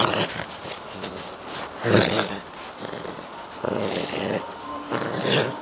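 Poodle growling in several short bursts at a hand reaching toward it: protective guarding of its owner, warning others not to come near.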